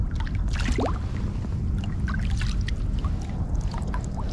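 Water dripping and trickling off a kayak paddle, with small splashes and light clicks over a steady low rumble of wind.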